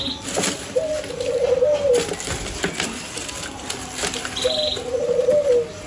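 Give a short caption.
A dove cooing.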